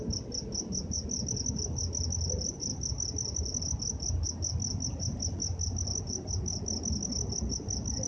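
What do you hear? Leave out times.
Crickets chirping in one continuous, rapidly pulsing high trill, with a faint low rumble beneath.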